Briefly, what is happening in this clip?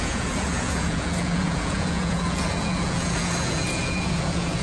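Passenger railcars rolling slowly past with a steady low rumble.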